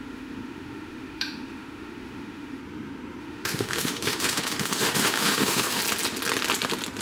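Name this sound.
crinkling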